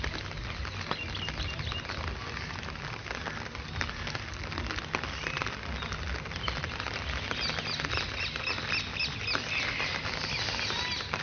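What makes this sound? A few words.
bird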